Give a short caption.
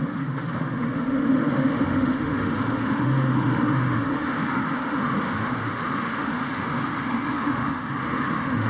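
A 4x4 pickup's engine running hard under load as it drives through deep mud.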